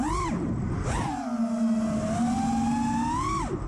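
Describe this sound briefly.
FPV quadcopter's brushless motors and propellers whining, the pitch swooping sharply up and down again and again as the throttle is worked.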